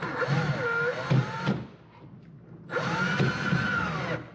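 Cordless drill with a 7/16 nut driver driving a lag bolt through a steel microwave mounting plate, in two runs of about a second and a half each; the motor whine sags in pitch under load and recovers.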